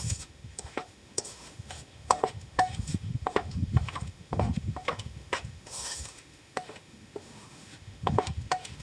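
Wooden spatula stirring and scraping a thick spice mixture around a stainless steel bowl, with irregular knocks of the wood against the metal, several a second, each giving a short metallic ring.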